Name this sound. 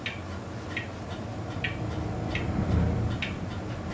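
ticking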